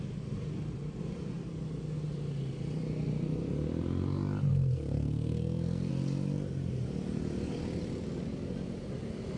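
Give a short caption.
Road traffic: vehicle engines running steadily.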